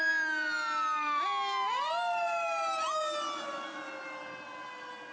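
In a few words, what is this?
fire truck siren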